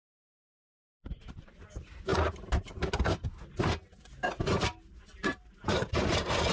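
Silence for about the first second, then frying pans handled in a wooden kitchen cabinet: a string of knocks and clatters with scraping and rubbing as the pans are moved against the wire pan rack and shelf.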